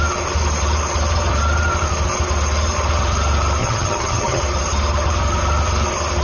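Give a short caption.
A Kia Towner mini truck's small three-cylinder engine idling, fitted with the earlier carburetor that was giving it running problems.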